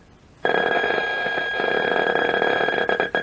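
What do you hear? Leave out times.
Nuclear Enterprises PCM5 contamination meter's loudspeaker giving a steady high-pitched beep, the sign of a very high count rate from the smoke detector's americium-241 alpha source at the probe.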